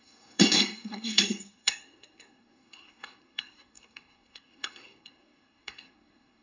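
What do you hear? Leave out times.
Metal cake server and fork clinking and scraping against a glass cake platter and a ceramic plate as a slice of cheesecake is cut out and served. Scattered light clinks.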